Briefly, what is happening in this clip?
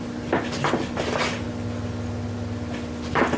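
Large kitchen knife slicing cooked steak on a plastic cutting board, held with metal tongs: irregular short knocks and taps as the blade meets the board and the tongs shift the meat.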